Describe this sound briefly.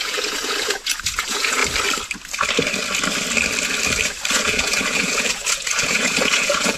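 Water pouring steadily from an open hose pipe and splashing onto the ground, with rice being swished and rinsed in an aluminium pot.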